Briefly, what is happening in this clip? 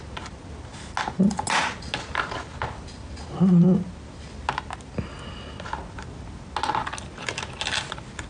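Small metal lock parts and tools being handled at close range.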